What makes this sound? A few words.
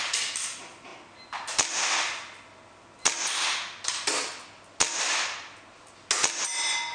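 airsoft pistol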